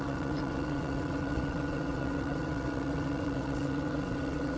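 An engine running steadily at an even pitch, with a strong constant hum over a low rumble.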